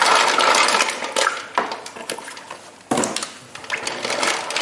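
Live mussels poured from a bag into a stainless steel bowl of water: a dense rush of shells clattering and splashing. Then single shell clicks and rattles against each other and the bowl as a hand moves through them, with one louder knock and splash about three seconds in.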